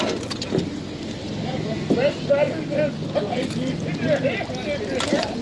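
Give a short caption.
Wet magnet-fishing rope hauled in hand over hand from a river, water dripping and splashing off it, with a few sharp knocks. A steady low hum runs underneath.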